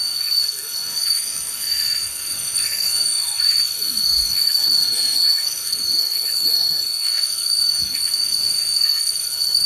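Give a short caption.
Trim router spindle on a homemade wooden CNC machine, running at a high steady whine while the bit carves letters into a wooden board. The pitch dips slightly and recovers several times as the cut takes load.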